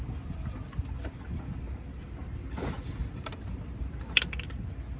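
A steady low rumble of outdoor background noise, with a few faint clicks as the drain screw is turned out of a small outboard's lower-unit gearcase.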